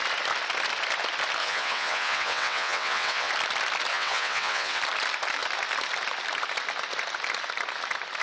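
Crowd applauding, with hands clapping close by, easing off slightly near the end.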